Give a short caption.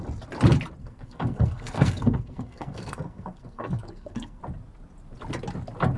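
A dock moving: irregular clusters of creaks and knocks.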